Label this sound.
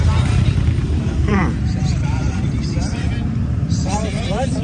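UTV engine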